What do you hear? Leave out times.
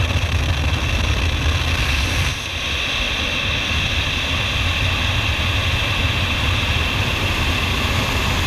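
Wind roaring over a helmet camera's microphone in skydiving freefall, a loud, steady rush with deep buffeting.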